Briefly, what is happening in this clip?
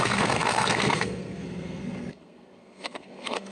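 Car tyre rolling over a row of cellophane-wrapped hard-candy swirl lollipops.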